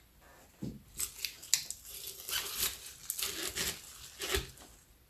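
Leaves and stems of cut flowers rustling and brushing together as lily stems are pushed into a bouquet in a vase: a series of short, crinkly rustles with a few light knocks, between about one and five seconds in.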